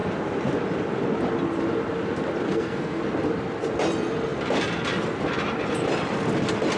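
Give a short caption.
Passenger train of stainless-steel cars rolling past close by, steel wheels clacking over the rail joints in a steady rumble.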